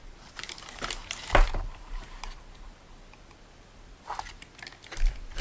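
Small clicks and knocks of hard plastic and metal RC crawler parts being handled and set down on a workbench, in two short clusters, with the loudest click about one and a half seconds in and a few low thumps near the end.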